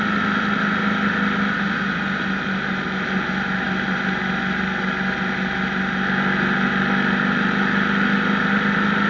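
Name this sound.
motorcycle engine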